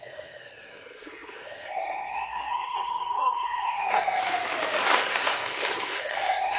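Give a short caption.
Emergency vehicle siren wailing, its pitch sweeping slowly down, up and down again and growing louder as it approaches.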